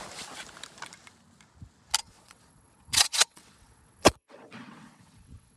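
Grass-covered layout blind flaps being thrown open with rustling of dry grass, then a pump or semi-auto shotgun: a sharp snap about one and a half seconds in, two quick clacks of the action being worked about a second later, and a single shotgun shot soon after, followed by more rustling. The sequence fits a dead round that failed to fire, cleared and replaced by a fresh shell before the shot.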